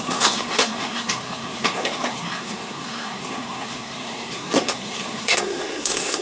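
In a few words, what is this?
metal clanks, welding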